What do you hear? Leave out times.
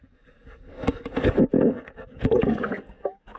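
Water sloshing and gurgling as a largemouth bass is lowered by hand into the river beside a kayak and released, rising in two louder surges. It is heard muffled through a waterproof camera at the waterline.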